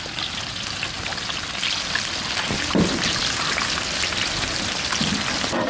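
Peeled boiled eggs frying in hot oil in a large flat metal pan: a steady sizzle full of fine crackles, with one sharp click about two and a half seconds in.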